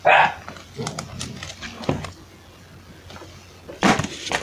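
A short bark-like sound just after the start, then faint clicks and a sharp, loud knock about four seconds in, with a few smaller knocks after it, as the phone is handled and moved.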